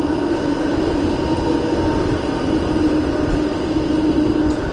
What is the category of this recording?
Sound effects > Vehicles